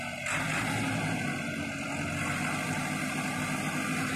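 Tractor diesel engine running steadily, picking up and getting louder about half a second in.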